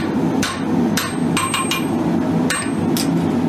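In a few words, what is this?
hammer on anvil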